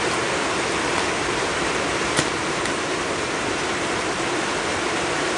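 Steady rain falling, an even hiss, with a single light click about two seconds in.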